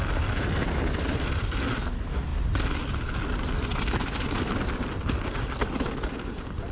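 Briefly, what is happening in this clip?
Wind buffeting a helmet camera's microphone as a mountain bike rides down a gravel jump line, with tyres crunching over loose stones and many short rattles and knocks from the bike.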